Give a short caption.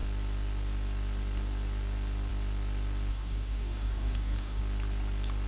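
Steady low electrical hum, a mains-frequency buzz picked up by the recording setup.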